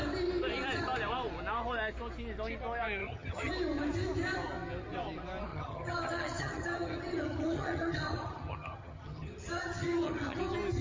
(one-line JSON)
{"title": "Linsen S. Rd., Taipei City - Protest Speech", "date": "2013-10-10 10:48:00", "description": "Processions and meetings, Binaural recordings, Sony PCM D50 + Soundman OKM II", "latitude": "25.04", "longitude": "121.52", "altitude": "12", "timezone": "Asia/Taipei"}